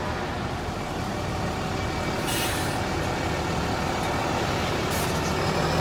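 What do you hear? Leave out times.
Heavy truck diesel engine running steadily, growing slowly louder.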